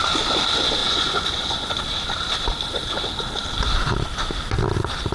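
Shallow river water running and splashing as dogs wade, under a steady high-pitched hum. Footsteps on wet sand and gravel, with a few sharp knocks and thuds near the end.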